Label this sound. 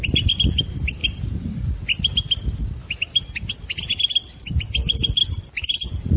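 goldfinch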